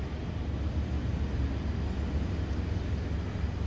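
Steady low vehicle rumble heard inside a van's cabin.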